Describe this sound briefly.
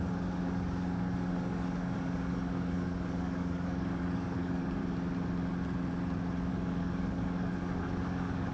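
Robinson R22 Beta helicopter's four-cylinder piston engine and rotor system running steadily, heard from inside the cockpit.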